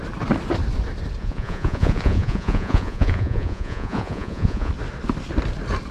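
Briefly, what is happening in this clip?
Mountain bike riding along a muddy, snow-dusted forest trail: a steady rumble of tyres and bike with frequent short knocks and rattles over the bumps.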